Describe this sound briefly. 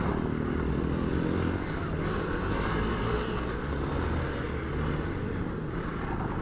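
Single-cylinder Hero XPulse 200 motorcycle engine under way.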